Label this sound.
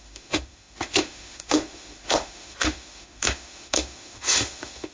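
slime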